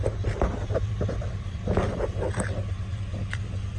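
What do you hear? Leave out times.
Steady low rumble of a vehicle engine idling.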